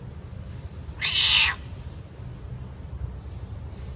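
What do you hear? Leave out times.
Tortoiseshell domestic cat meowing.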